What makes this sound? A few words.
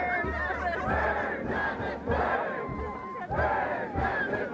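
crowd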